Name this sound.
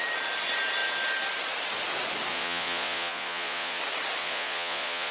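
hiss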